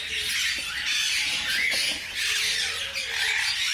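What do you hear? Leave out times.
Newborn hamster pups squeaking: a dense run of rapid, high-pitched chirps that keeps going without a break.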